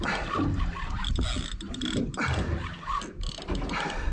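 Fishing reel being cranked against a hooked fish, its gears ratcheting in a steady run of fine clicks.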